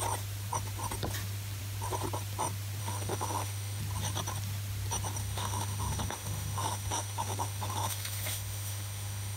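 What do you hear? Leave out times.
Glass dip pen nib scratching across textured grid paper as words are written, a continuous run of short scratchy strokes with small clicks as the nib lifts and lands. A steady low hum runs underneath.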